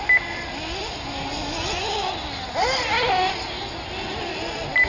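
Several 1/8-scale nitro buggy engines buzzing around the track, their pitch wavering up and down as they rev and back off, with one revving up louder about halfway through. Two short, loud high beeps cut through, one about half a second in and one near the end.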